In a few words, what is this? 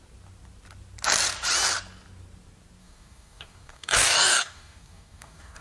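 power tool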